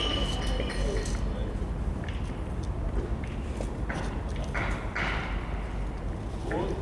Nördliche Innenstadt, Potsdam, Germany - Re-laying the stones in the Old Market
Soundscape in the late afternoon as stones are cut and knocked into place within the rather intricate patterns designed for paving the square. This whole central area of Potsdam is being restored back to it's former 18th century glory after the impact of the DDR. Some gains but certainly losses too as some impressively brutalist communist architecture is demolished.